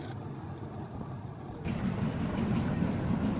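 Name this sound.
roller coaster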